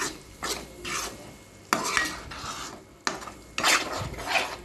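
Steel spoon stirring and scraping thick masala paste and green peas around a non-stick kadai in repeated strokes, roughly two a second, over a light sizzle of the paste frying in oil.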